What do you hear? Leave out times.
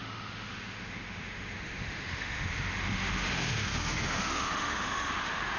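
Road traffic at night.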